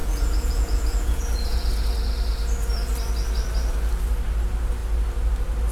Field off Barric Lane, Eye, Suffolk, UK - crab apple tree in blossom with bees
a crab apple tree an isolated remnant of what once must have been a rich, diverse hedgerow, pruned hard into an odd L-shape against the chain link fence of the Research Station. This warm sunny day in April it is densely covered in thick pale pink blossom and swarming with bees of every shape and size; a stark and curious contrast with the silent monocrop that it sits adjacent to. Wren and Chiffchaff. Rusty, abandoned sugarbeet harvester shaken by the wind. The all pervasive background hum of the Research Station.
21 April 2022, 14:45